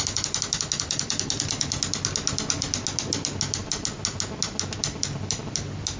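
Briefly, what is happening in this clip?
Bicycle freehub ratcheting as a spun rear wheel coasts down.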